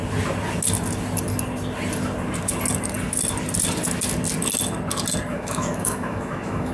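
Small plastic LEGO bricks clicking and clattering against one another as a hand rummages through a loose pile, with a quick flurry of light clicks between about two and a half and five seconds in. A faint steady hum lies underneath.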